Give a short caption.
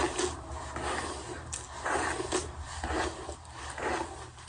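Hair being combed.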